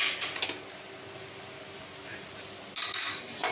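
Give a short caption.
Metal spatula scraping and clinking against a wok as fried vegetables are scooped out onto a plate. It comes in two spells.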